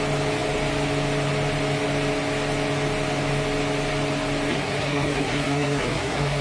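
Steady electrical hum with several fixed tones over an even hiss: room tone with no distinct events.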